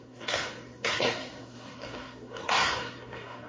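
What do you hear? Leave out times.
Hands working a model horse loose inside its cardboard box: a series of scrapes, rustles and knocks of cardboard and plastic.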